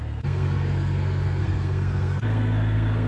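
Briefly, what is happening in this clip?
A small fishing boat's inboard engine running steadily under way. Its low drone shifts in pitch in a few sudden steps.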